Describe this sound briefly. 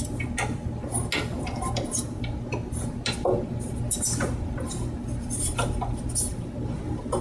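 Small hex Allen wrench turning a screw out of a metal stage brace: a run of small, irregular metallic clicks and ticks as the wrench is worked and reset.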